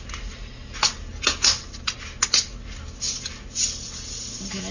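Blue plastic cap of a spice jar being twisted off and its shaker lid opened: a few sharp plastic clicks and snaps, closely spaced, between about one and two and a half seconds in.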